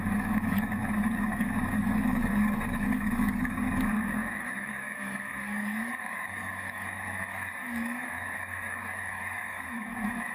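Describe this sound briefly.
Mini jet boat's engine running under way with a steady drone and the rush of water.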